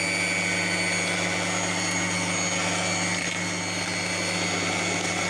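Electric hand mixer running at a steady speed, its twin beaters whisking eggs and sugar toward a creamy batter: an even motor hum with a steady high whine.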